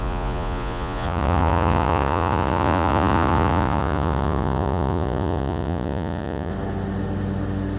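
Stand-on lawn mower engine running. About a second in, its pitch dips and climbs back up, with a brief click. It then runs steadily, slowly fading as the mower pulls away across the lawn.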